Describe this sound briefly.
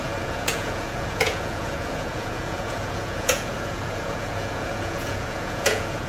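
A ladle knocking against a metal cooking pot: about nine short sharp clicks at uneven intervals, over a steady even hiss.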